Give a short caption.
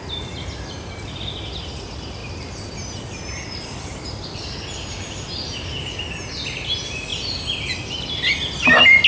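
Small birds chirping in the background throughout. A few short, crisp crunches come from the fresh cabbage and perilla-leaf vegetable rolls being handled.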